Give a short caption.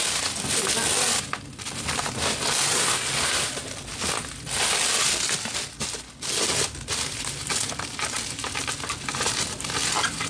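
Bubble wrap and plastic packaging crinkling in irregular bursts as it is unwrapped from a replacement laptop LCD panel.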